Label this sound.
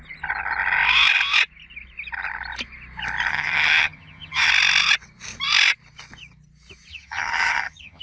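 chicken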